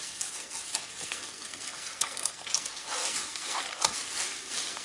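Cardboard box of breadcrumbs being opened by hand, with irregular crinkling and rustling of its packaging and one sharper knock about four seconds in.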